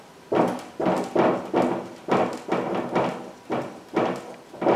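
Dry-erase marker squeaking across a whiteboard in about ten short strokes, roughly two a second, as a box is drawn and words are written.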